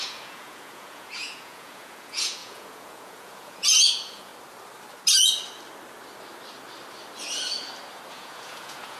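A bird calling outdoors: about five short, high calls a second or two apart, the loudest two about four and five and a half seconds in.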